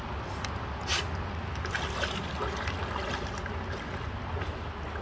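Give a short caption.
Shallow river water trickling over stones under a steady low rumble, with small splashes and drips as a puppy wades and puts her face into the water.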